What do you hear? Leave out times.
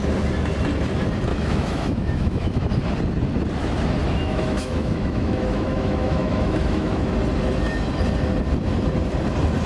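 Freight train of autorack and boxcars rolling past close by: a steady, loud rumble of wheels on rail, with faint thin squealing tones coming and going from the wheels.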